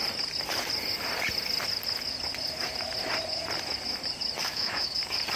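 Night insect chorus, a steady high-pitched ringing, with scattered light steps and rustles of someone walking through low plants.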